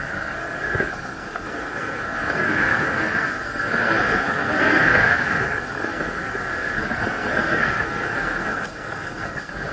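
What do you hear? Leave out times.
Skis hissing through deep powder snow with wind rushing over the camera microphone at speed, the noise swelling and fading as the skier turns.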